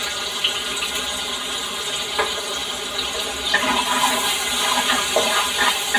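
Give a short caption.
Pork pieces frying in a honeycomb-pattern stainless steel wok, a steady sizzle with the sauce in, while a spatula stirs and tosses them.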